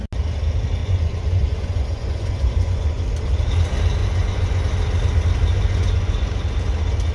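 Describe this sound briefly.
Semi truck's diesel engine running low and steady, heard from inside the cab as it creeps up to the grain elevator.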